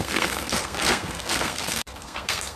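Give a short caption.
Clothes and zippered packing cubes being handled and packed into a suitcase: fabric rustling and small knocks.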